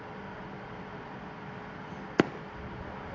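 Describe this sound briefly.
A pitched baseball popping into the catcher's leather mitt.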